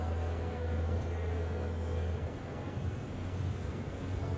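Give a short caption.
Food-stall ambience: a steady low hum with people talking in the background.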